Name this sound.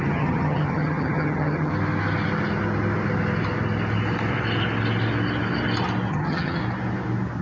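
vehicle engine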